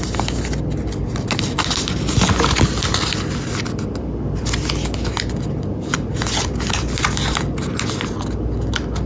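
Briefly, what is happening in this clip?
Plastic packaging crinkling and rustling, with small clicks, as a frosted plastic bag holding clear hard watch cases is opened and a case is taken out.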